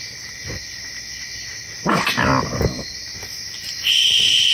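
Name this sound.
crickets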